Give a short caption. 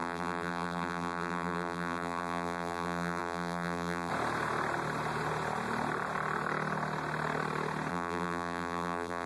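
Citabria light aircraft's piston engine and propeller idling steadily on the ground, heard from just beside the plane.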